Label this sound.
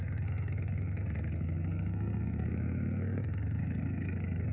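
motorcycle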